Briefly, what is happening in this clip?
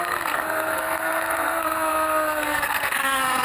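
2001 Yamaha YZF-R1's inline-four engine running hard at high revs, ridden on track. Its pitch rises and falls with the throttle.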